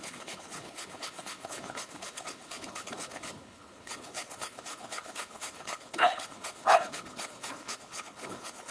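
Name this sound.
grater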